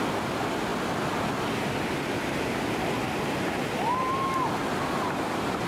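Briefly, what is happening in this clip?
Whitewater rapids rushing steadily, an even loud noise of churning water.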